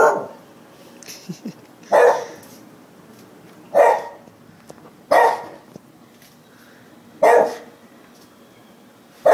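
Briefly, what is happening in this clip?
Shiba Inu barking repeatedly.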